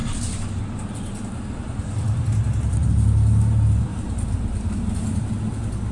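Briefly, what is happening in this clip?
Mercedes-Benz Citaro city bus heard from inside while driving: a steady engine drone with road noise.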